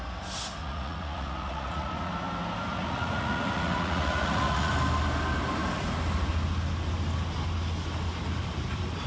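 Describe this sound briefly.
Class 66 diesel-electric freight locomotive.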